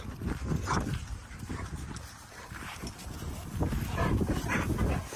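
American Bully dogs running and playing in grass, giving a few short vocal sounds, about a second in and again near the end, over a steady low rumble.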